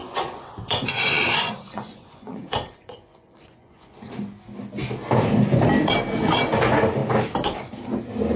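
Metal forks clinking and scraping on ceramic plates as noodles are eaten, with a few sharp clicks. A busier stretch of scraping and handling noise comes in the second half.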